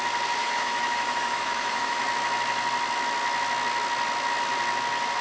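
A 4 in x 36 in belt and disc sander running steadily, with a steady whine over the hiss of the belt, as a small carved wooden lure section is held against the belt.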